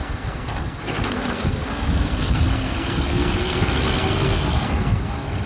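Vintage flatbed lorry's engine running as it drives past and pulls away through a turn, its note rising gently from about half a second in until near the end.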